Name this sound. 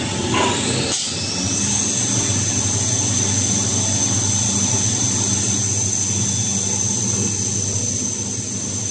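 production machinery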